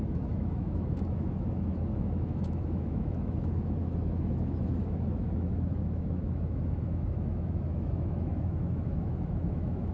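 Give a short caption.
Steady low cabin drone of a Boeing 737-900 airliner in flight, the CFM56 engines and airflow making an even rumble inside the economy cabin.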